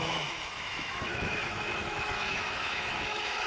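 Radio-controlled jet boat running on the water: a steady motor-and-pump whine over water noise, getting somewhat louder toward the end.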